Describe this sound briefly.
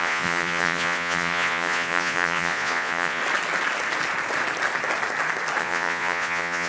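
Audience applauding.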